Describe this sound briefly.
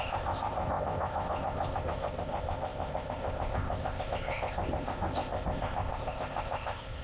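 A cicada calling.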